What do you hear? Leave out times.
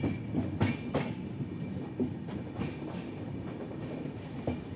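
Passenger train coaches running at speed: a steady rumble of steel wheels on the track, heard from alongside the moving coach, with clickety-clack over rail joints.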